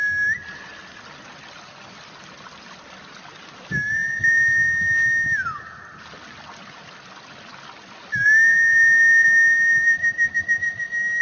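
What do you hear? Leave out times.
Snakehead-lure whistle call.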